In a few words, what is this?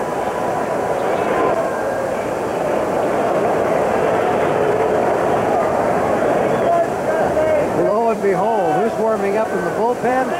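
crowd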